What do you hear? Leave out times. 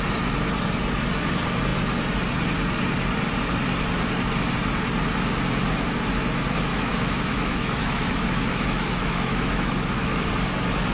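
A running engine's steady drone with the hiss of a fire hose jet spraying water onto smouldering hay.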